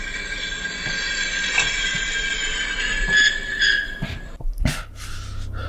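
A high-pitched, many-toned screech starts suddenly and holds for nearly five seconds before cutting off abruptly. A click follows, and a low, steady drone begins near the end.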